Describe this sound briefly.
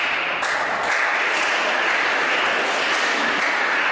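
Table tennis ball clicking off bats and table in a rally.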